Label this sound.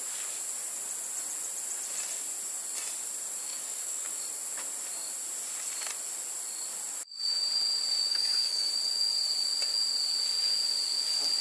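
insects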